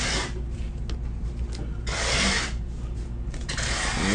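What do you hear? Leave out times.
Trading cards rustling and sliding against each other as they are handled and stacked, in three short bursts.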